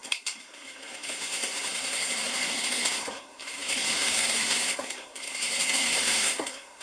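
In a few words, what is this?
sewing machine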